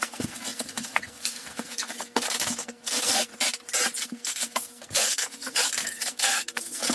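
Rapid clicking, rustling and scraping of paper and packing items being handled on a desk, over a faint steady hum. It cuts off suddenly near the end.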